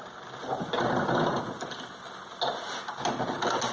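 Clatter and sharp metal clicks from a Total Vise gun vise being worked by hand: its locking lever turned and its pistol-holding head tilted on its pivot. A rattling, scraping stretch comes about a second in, then a few sharp clicks near the end.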